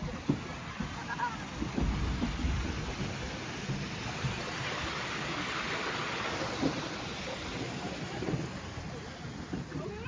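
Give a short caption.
Wind buffeting a phone microphone outdoors.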